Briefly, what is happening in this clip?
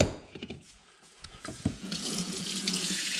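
Espresso portafilter knocked about half a dozen times against a knock box to dump the spent puck.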